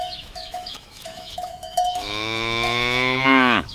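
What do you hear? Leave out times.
A series of separate animal calls one after another.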